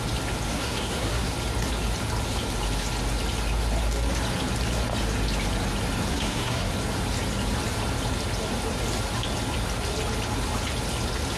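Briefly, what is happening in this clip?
Water running steadily from a tap.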